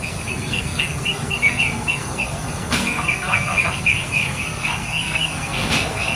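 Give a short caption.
Outdoor wildlife chirping.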